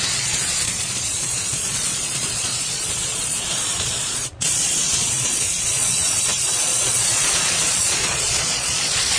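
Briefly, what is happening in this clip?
Airbrush hissing as it sprays white paint onto metal phone housing parts.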